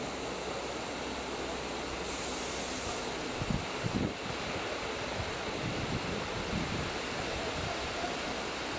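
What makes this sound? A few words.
electric locomotive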